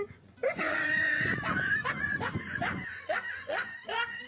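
A burst of high-pitched laughter: a quick run of short, rising 'ha' sounds, about three a second, that cuts off abruptly near the end.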